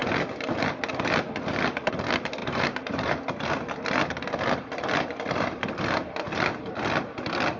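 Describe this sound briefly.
Toy RC monster truck's small electric motor and plastic gearbox running under load.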